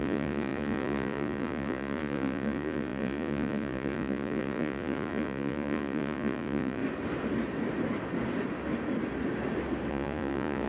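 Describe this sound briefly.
Freight train of rail tank cars rolling steadily past at close range: a loud, continuous rumble of steel wheels on the rails.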